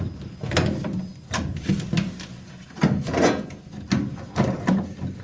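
Handles and latches on a metal electrical-equipment cabinet door clicking and knocking as the door is unlocked and opened, a string of irregular sharp clicks. A low steady hum runs underneath.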